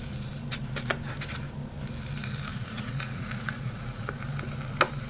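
Adhesive tape being slowly peeled off a paper instruction sheet: faint scattered crackles and ticks over a faint low steady hum.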